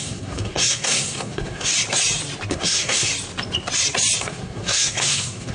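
Two karateka exchanging strikes and blocks at close quarters: a short hissing burst about once a second, from sharp breaths and gi sleeves swishing, with a few light slaps between.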